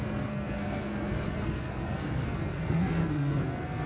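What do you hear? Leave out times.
Tractor and truck engines running together in a steady rumble of traffic, with a few faint wavering tones over it.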